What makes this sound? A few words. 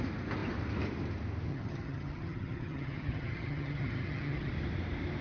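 vehicle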